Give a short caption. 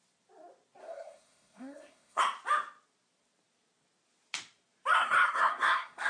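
A small toy poodle barking in short, sharp bursts of a few barks each.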